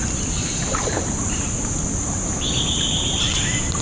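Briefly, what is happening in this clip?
Insects buzzing in a steady, high-pitched drone.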